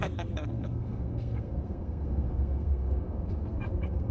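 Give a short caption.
Steady low road and tyre rumble inside a Toyota car's cabin at highway speed on wet pavement, with scattered short ticks and knocks through it.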